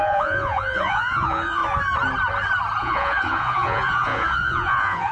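Several police car sirens sounding at once, their wails and yelps rising and falling over one another, with a steady low rumble underneath.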